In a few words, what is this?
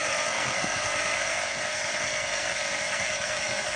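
air compressor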